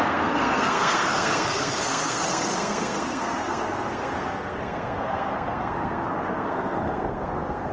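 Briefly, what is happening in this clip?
Jet airliner on landing approach passing low overhead.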